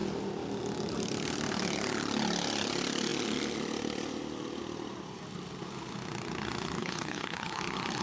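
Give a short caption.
Several 13 HP go-kart engines racing.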